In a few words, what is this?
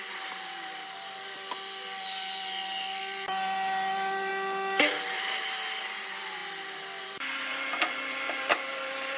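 miter saw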